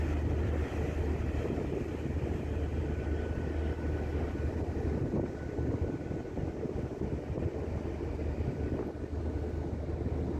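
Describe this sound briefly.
Steady low drone of a ship's engines on a river at night, with a wash of water and wind noise over it.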